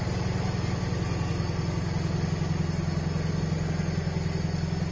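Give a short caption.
1979 John Deere 317 garden tractor's Kohler twin-cylinder engine running steadily at a low, near-idle speed as the tractor is driven.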